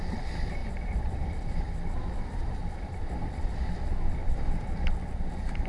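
Steady rush of wind and water around a boat moving through choppy sea, with a low rumble underneath and a few small splashes or knocks.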